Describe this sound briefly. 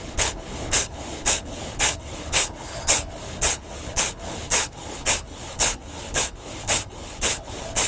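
Kapalbhati pranayama.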